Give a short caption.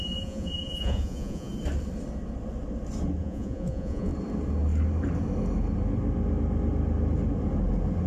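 Interior of a Solaris Urbino 12 city bus: steady engine and road rumble.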